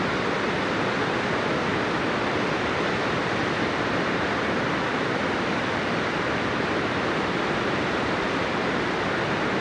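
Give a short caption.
Steady rushing of a creek waterfall: an even hiss of falling water that holds the same level throughout.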